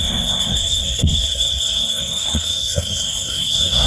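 Crickets chirping in a steady high-pitched chorus, with a single low thump about a second in.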